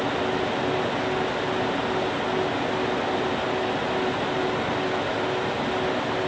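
Electric radiator cooling fan running at a steady high speed, a rushing whir with one steady tone in it, beginning to spin down with a falling pitch at the very end.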